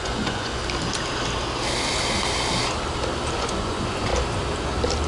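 Light clicks and taps from hands handling a small homemade CO2 model engine and its tubing, over steady background noise with a low rumble. A brief hiss starts a little under two seconds in and lasts about a second.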